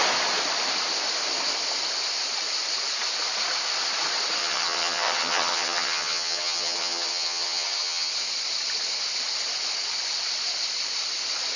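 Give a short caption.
Sea waves washing in over rocks.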